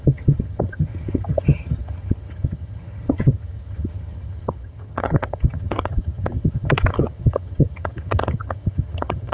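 Bowel sounds from a bloated, overfull belly: quick gurgles and pops of the intestines moving food and gas along during digestion. They are scattered at first and come thick and fast from about halfway through.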